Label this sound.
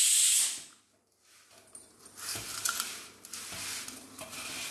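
dough kneading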